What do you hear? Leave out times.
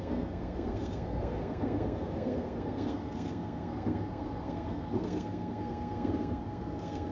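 Running noise heard aboard a JR West 221 series electric train at speed: a steady rumble of wheels on rail, a faint steady whine from the motors and gears, and scattered light clicks from the track.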